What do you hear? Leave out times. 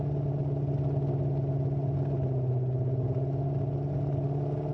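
Full-size demolition derby car's engine running at a steady speed, with two brief dips in revs.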